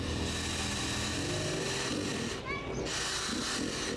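Cordless drill running in two stretches, with a short break a little over two and a half seconds in, as it drills into the plastic bodywork of an enduro dirt bike. A steady low engine hum runs underneath.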